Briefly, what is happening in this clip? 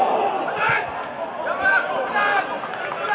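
Players calling out and shouting on a football pitch during open play.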